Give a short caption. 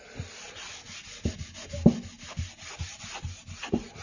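A cloth soaked in isopropyl alcohol is rubbed hard back and forth over a white chair's surface to scrub off stains, in quick regular strokes.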